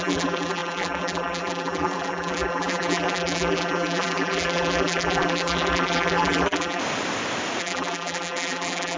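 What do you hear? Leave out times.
Small waves washing up a sandy beach, an even rush of water that swells a little louder.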